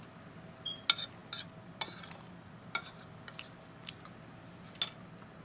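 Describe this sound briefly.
Metal cutlery clicking and scraping against a plate as meat is picked off a pork bone.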